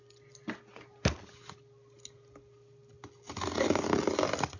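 Cardboard shipping box being handled and opened: a few light clicks and a sharp thump about a second in, then about a second of rasping, tearing noise near the end as the box is pulled open.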